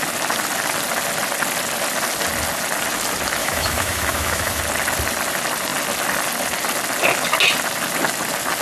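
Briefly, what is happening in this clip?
Pot of ramen broth at a rolling boil, bubbling steadily.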